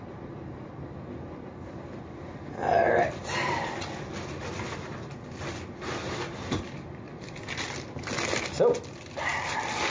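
Plastic packaging rustling and crinkling, with light knocks, as a laptop power cord is taken out of its bag. The handling starts about three seconds in, and there is one brief sharp sound near the end.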